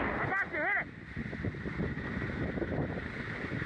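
Wind rushing over the microphone of a camera moving fast down a snow run. About half a second in, a person gives two short, high-pitched shouts.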